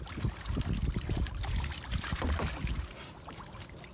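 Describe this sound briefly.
Water sloshing and trickling against the side of a small outrigger boat as a netted fish trap is handled over the side, with a few sharp knocks of the trap's frame against the hull.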